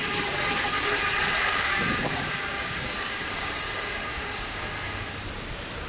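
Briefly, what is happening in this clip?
City street ambience: a steady hum of traffic with vehicles and scooters passing, and voices of people nearby.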